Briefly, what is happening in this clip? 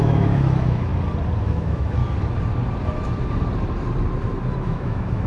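Road traffic.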